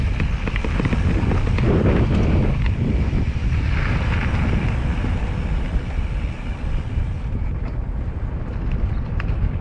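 Wind noise buffeting a GoPro's microphone while riding an e-mountain bike, with a few small clicks and rattles.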